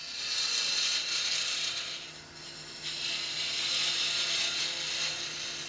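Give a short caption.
Wood lathe running with a steady motor hum while a turning tool cuts into a spinning exotic-wood spindle blank, the scraping of the cut rising and falling with each pass.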